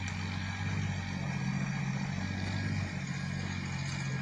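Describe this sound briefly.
Diesel engine of a loaded six-wheel dump truck running as it drives slowly over a dirt site: a steady low drone whose pitch shifts a few times with the throttle.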